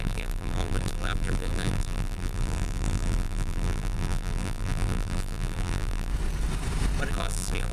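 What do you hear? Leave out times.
Steady low road and engine rumble inside a car cabin at freeway speed.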